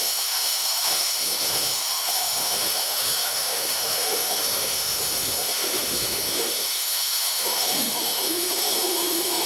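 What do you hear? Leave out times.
Handheld electric stone cutter with a diamond blade wet-cutting through a granite slab, water fed onto the blade by a hose. The blade runs under load in the stone with a steady, high-pitched whine and hiss that does not let up.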